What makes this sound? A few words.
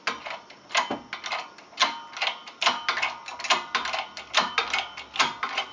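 ratchet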